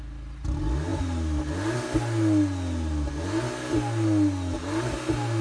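Volkswagen Polo GTI's turbocharged 2.0-litre four-cylinder heard at its stock exhaust tailpipe: idling, then revved four times, each rev climbing quickly and falling back toward idle.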